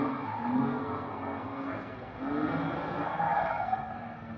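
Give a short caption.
BMW M3 drifting: the engine revs up and falls back again and again as the throttle is blipped, with tyre squeal swelling during each slide.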